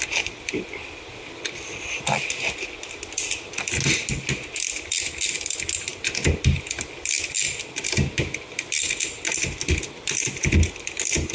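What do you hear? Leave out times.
Metal tools clinking and being handled during wheel-hub work.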